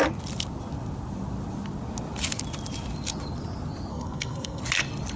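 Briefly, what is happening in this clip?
Slime being squeezed by hand as the balloon skin around it is torn and peeled off: scattered sharp crackles and snaps.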